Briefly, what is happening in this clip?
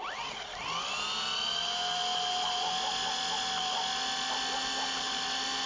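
ZLL SG116 1:16 4WD RC car's brushless motor and drivetrain: short bursts of throttle with the tyres on dirt and gravel.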